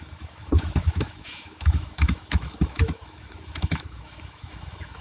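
Typing on a computer keyboard: about a dozen short, irregularly spaced keystrokes, then it stops.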